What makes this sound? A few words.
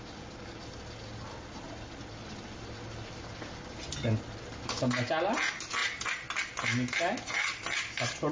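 ladle stirring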